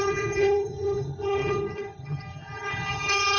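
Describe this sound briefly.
Four-spindle CNC router running, its spindles giving a steady high whine with overtones, over a low pulsing rumble and a hiss of cutting that swells and falls as the bits work through the dusty slab.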